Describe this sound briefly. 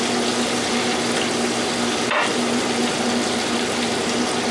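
Jumbo shrimp frying in hot oil in a small electric deep fryer, a steady sizzle. About ten sharp clinks of metal tongs against the fryer and wire rack come as the shrimp are lifted out.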